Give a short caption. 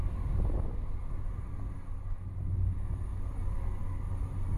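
Cessna 208 Grand Caravan's single turboprop engine and propeller running steadily in flight, heard inside the cockpit: a loud, even low drone with a faint steady whine above it.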